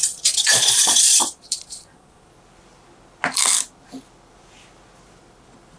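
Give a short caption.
Kalita hand coffee grinder's cast-iron hopper being opened, filled and shut: the metal lid clinks and coffee beans rattle into the hopper in several separate short bursts, with quiet between.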